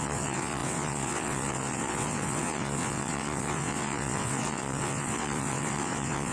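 Jamab folk percussion troupe playing: many drums beaten with sticks and large hand cymbals clashing together, loud and continuous without a break.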